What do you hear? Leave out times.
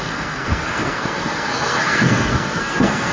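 Fireworks going off at a distance around a neighbourhood: a continuous rumble of far-off explosions with about five louder low booms that echo.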